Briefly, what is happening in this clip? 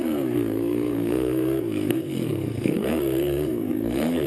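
Sport quad ATV engine under hard riding, revving up and down over and over, its pitch climbing and dropping with each throttle change and gear shift.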